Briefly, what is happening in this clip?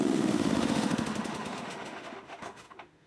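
Snapper riding mower's 8 hp engine running steadily.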